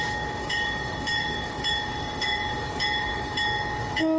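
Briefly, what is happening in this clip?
Alco RS-11 diesel locomotive running as it rolls past.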